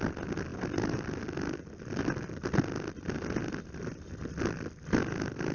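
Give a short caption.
Wind buffeting the microphone of camera sunglasses worn while riding an electric scooter at speed.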